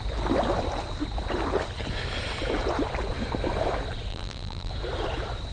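Shallow creek water running and rippling, with a steady low rumble of wind on the microphone and a faint steady high tone.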